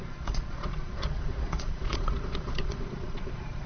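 Irregular clicking at a computer, a few clicks a second, over a steady low hum.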